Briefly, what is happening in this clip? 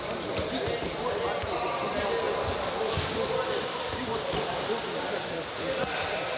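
A busy wrestling hall: a steady din of many people talking at once, with frequent dull thuds of bodies and feet landing on the wrestling mats.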